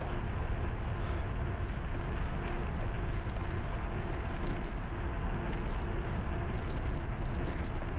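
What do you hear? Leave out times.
Steady wind rush and rumble on the camera's microphone while riding an electric bicycle, with tyre and road noise, a faint steady hum and scattered small rattles.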